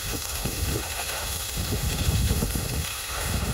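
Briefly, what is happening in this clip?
Water from a garden hose spraying into an elephant's trunk as the elephant drinks, a steady splashing hiss.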